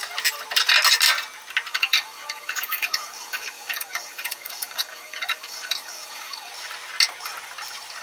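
Masking paper and tape being handled and pressed down on a steel welding table: soft rustles and scattered small ticks and scrapes, with one louder crinkling scrape about half a second in.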